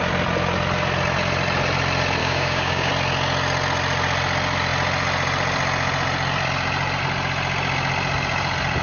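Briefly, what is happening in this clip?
John Deere compact tractor's diesel engine running steadily as the tractor drives past.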